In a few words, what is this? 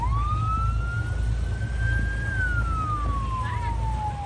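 siren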